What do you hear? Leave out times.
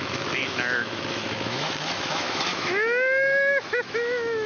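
Snowmobile engines running on the ice, the pitch rising now and then as they rev.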